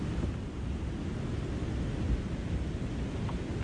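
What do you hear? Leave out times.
Steady rushing of water pouring over a low concrete mill-dam spillway, an even, unbroken noise with the weight at the low end.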